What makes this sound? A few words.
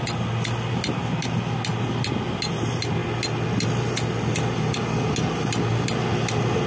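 backhoe loader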